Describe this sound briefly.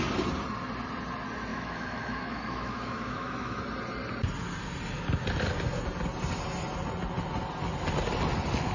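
Anhydrous ammonia escaping under pressure from a leaking tanker truck: a loud, steady rushing hiss that holds throughout, with a couple of brief clicks.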